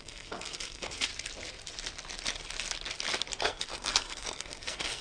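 Parcel wrapping crinkling and rustling in the hands as a book parcel is opened, a dense run of small crackles throughout.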